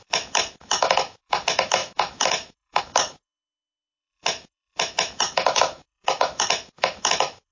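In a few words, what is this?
clicking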